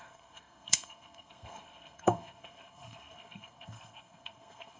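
A Leatherman pocket multitool being handled: a short hiss at the start, then two sharp metallic clicks, about a second in and again just under two and a half seconds in, with faint small ticks between.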